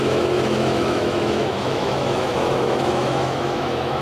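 Dirt late model race cars' GM 602 crate V8 engines droning steadily as the field laps the dirt oval, easing off slightly partway through.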